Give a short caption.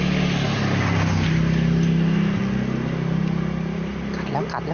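A motor vehicle's engine running nearby.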